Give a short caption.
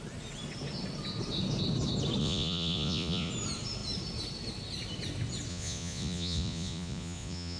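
Rainforest ambience: many birds calling and chirping in overlapping short, high phrases over a steady hiss.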